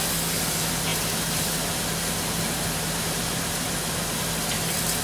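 Steady machine hum with an even hiss: the fan of a Panasonic induction cooktop running while its grill is on.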